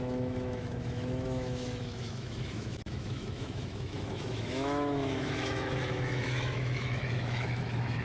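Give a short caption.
Small propeller airplane flying low, its engine droning steadily, with the pitch bending up and down as it passes.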